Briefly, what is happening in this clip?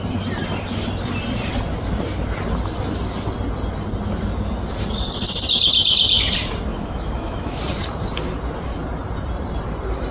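Birds calling and chirping in the surrounding trees over steady low background noise.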